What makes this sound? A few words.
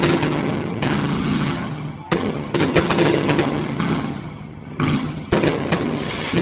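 fireworks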